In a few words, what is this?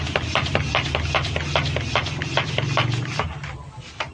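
toy gun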